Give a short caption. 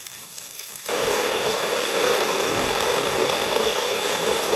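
Greenworks battery-powered electric chainsaw cutting through a mesquite trunk.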